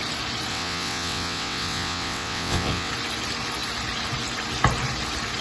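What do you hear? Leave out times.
Filo-pastry almond briouates frying in a pan of oil, a steady sizzle. A few sharp clicks come from the metal tongs and slotted spatula against the pan.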